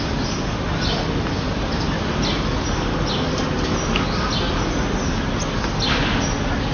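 Small birds chirping over and over against a steady outdoor background noise, with a sharp click near the end.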